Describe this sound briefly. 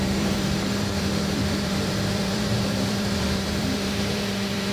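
Haas VF-4SS CNC vertical mill running.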